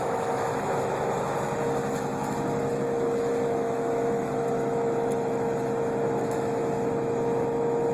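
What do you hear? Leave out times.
Irisbus Citélis 12 city bus with a Voith automatic gearbox, heard from inside while under way: the drivetrain runs with a steady whine.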